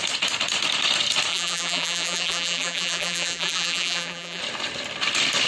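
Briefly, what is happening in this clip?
Battery-powered plastic toy train engines running along plastic track.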